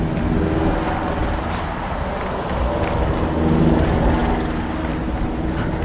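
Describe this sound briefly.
City street traffic.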